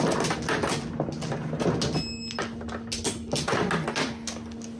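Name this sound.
mahjong tiles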